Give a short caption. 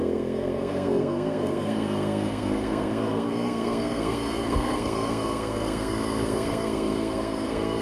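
Yamaha YZ dirt bike engine being ridden hard, its pitch rising and falling over and over as the throttle opens and closes.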